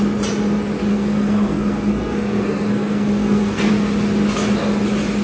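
Steady low mechanical hum in a restaurant kitchen. About three and a half seconds in and again near the end come a few short metal clinks of the cook's utensils against the flat-top hibachi grill.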